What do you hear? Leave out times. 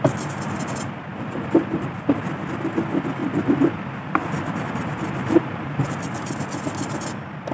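Hand brayer rolling back and forth through tacky blue printing ink, on the inking slab and over a carved woodcut block. It makes an irregular rubbing, rasping sound with occasional small clicks.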